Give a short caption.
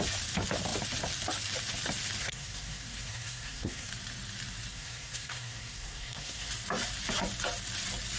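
Curry fried rice sizzling steadily in a nonstick frying pan as a wooden spatula stirs and scrapes it. Frequent short knocks of the spatula against the pan come through the sizzle.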